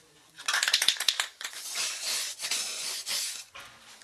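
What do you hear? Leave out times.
An aerosol spray-paint can shaken hard, its mixing ball rattling in fast runs, in between hissing sprays of paint. It breaks off briefly several times.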